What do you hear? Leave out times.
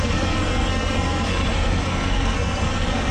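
Semi truck's diesel engine running steadily, a low hum heard from inside the cab.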